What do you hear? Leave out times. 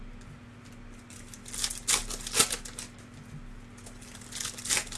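Basketball trading-card packs being torn open one after another.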